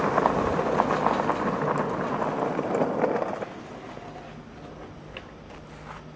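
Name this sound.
skateboard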